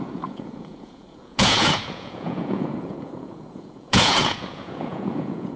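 Two loud shotgun shots about two and a half seconds apart, each followed by a long rumbling tail that fades away.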